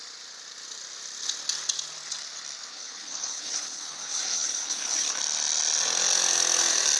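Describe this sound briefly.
Leshy 2x2M two-wheel-drive minibike's small engine revving up and down under changing throttle as it rides through deep snow.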